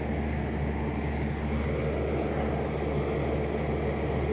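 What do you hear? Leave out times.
RDT refrigeration condensing unit running, with Copeland scroll compressors and a fan: a loud, steady hum under a rush of air that does not change.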